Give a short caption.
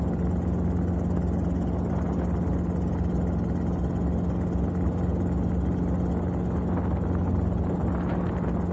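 Robinson R22 helicopter heard from inside its cockpit, engine and rotors running steadily while it holds a low hover. A strong, even low hum with a rumble under it and a faint high whine above, unchanging throughout.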